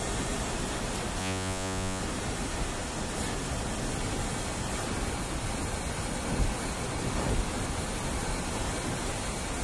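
Steady hiss of static noise spread evenly from low to high pitch, with a couple of faint soft knocks in the middle.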